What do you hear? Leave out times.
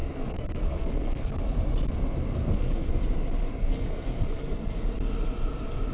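R179 subway car running on the track, heard from inside the car: a steady rumble of wheels on rails with scattered clicks.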